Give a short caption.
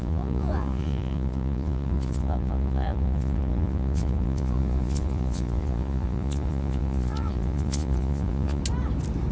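Steady low drone of an airliner cabin in flight, with scattered light clicks of a 3x3 Rubik's cube being turned.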